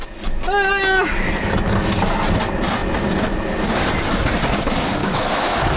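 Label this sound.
truck cab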